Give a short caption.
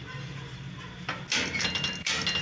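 Front door being closed.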